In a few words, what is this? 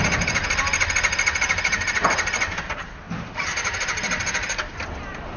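motorcycle starter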